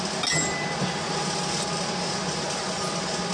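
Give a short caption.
Handling knocks and clinks of wood and metal as a hardwood mould is set and centred in a C-clamp press.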